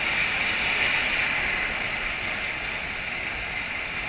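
Whitewater rapids on the Arkansas River rushing steadily around a raft, heard close to the water, swelling slightly a second or two in.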